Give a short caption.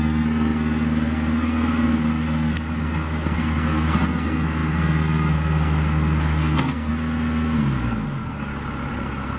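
Kubota B7800 compact tractor's three-cylinder diesel engine running steadily as the tractor is driven.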